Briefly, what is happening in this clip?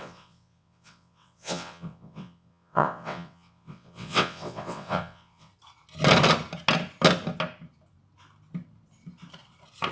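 Hands handling the plastic and metal parts of a stick vacuum's motor and housing on a worktop.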